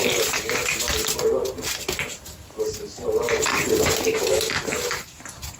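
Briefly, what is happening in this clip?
Two pug puppies play-fighting on a tiled floor: quick scuffling and clicking of paws and claws on the tiles.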